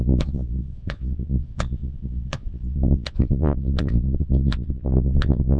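Axe chopping wood in a steady rhythm: eight blows, about one every 0.7 s, each with a short metallic ring.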